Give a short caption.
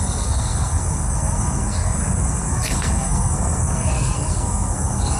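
Outdoor rural ambience: scattered short bird chirps and a few brief whistled notes over a steady high-pitched insect-like drone.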